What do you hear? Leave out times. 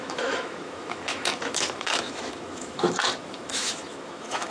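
Crinkly plastic toy packaging being handled and opened: irregular rustling and sharp clicks.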